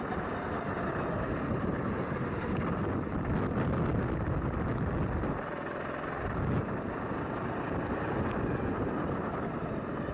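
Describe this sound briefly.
Go-kart engine running hard, heard from on board the kart, its pitch sliding up and down as the throttle is opened and eased through the corners.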